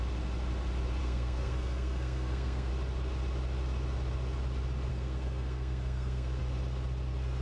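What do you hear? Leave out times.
Single-engine floatplane's engine and propeller running steadily in cruise flight, a deep even drone heard from inside the cockpit.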